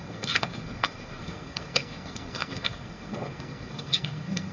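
Soft crisp crackles and clicks, scattered a few a second, from a fried pastry snack being pulled apart by hand and eaten, with sharper crackles about half a second, two seconds and four seconds in.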